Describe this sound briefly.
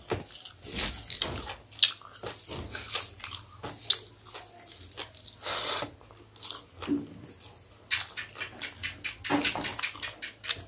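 A person chewing mouthfuls of rice and chicken curry, with fingers mixing rice on a steel plate; irregular small wet clicks throughout.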